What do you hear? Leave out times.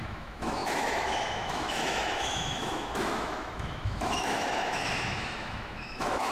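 Squash rally.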